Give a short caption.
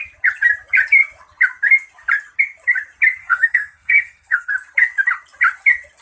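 Yellow-vented bulbul (trucukan) singing its ropel.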